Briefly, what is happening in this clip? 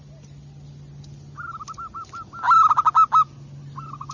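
Zebra doves cooing.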